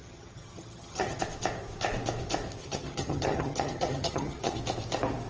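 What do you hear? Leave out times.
Knife chopping green chillies on a wooden chopping board.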